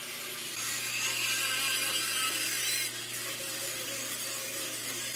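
Bandsaw running with a steady hum while its blade cuts into a block of Brazilian cherry hardwood; the cutting hiss grows stronger and then drops off suddenly about three seconds in.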